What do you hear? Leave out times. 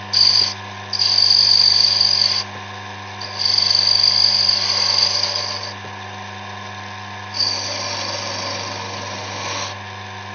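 Small lathe running with a steady hum while a hand-held cutting tool turns a small wooden ball-ended spike.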